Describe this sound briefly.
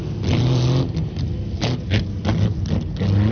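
Classic sports car engines revving up and down as several cars drive past, the pitch stepping with gear changes.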